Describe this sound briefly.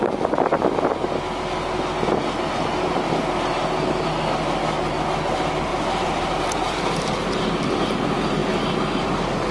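Tractor engine running steadily at road speed, heard from inside the cab.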